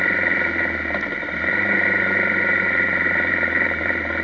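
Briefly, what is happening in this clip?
Motorcycle engine running on the move, heard from the bike itself.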